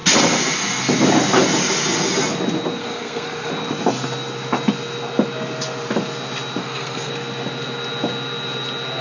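Compressed-air brake hiss in the cab of a JR 811-series electric train, loud for about two and a half seconds as the brake handle is moved. It is followed by a steady low electrical hum with a thin high whine, a few sharp clicks, and a pulsing beep near the end.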